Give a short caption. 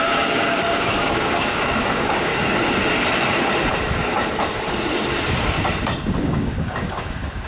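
A JR East E531 series electric train pulling out and accelerating past, with a rising whine from its motors and its wheels clicking over rail joints.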